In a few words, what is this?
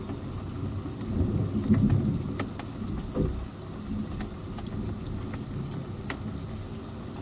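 thunderstorm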